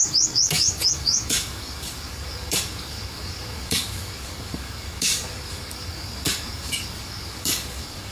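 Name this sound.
tool strikes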